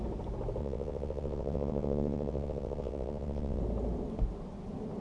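Baitcasting reel whirring for a couple of seconds as its spool and gears turn, with an even fast ticking, then a low bump near the end.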